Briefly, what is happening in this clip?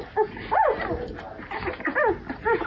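Ten-day-old golden retriever puppies squeaking and whimpering while nursing.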